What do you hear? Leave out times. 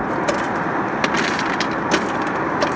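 Small Dayton electric blower running steadily, pushed hard to blow air through the coal in the forge's fire pot to get the fire going.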